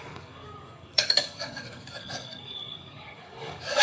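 Steel spoon clinking against a stainless steel bowl and pot as boiled rice is scooped in: a few sharp clinks about a second in, a faint ringing after them, and a louder clatter near the end.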